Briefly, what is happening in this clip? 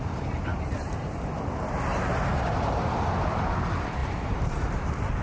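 Outdoor wind buffeting the camcorder microphone, a steady low rumble.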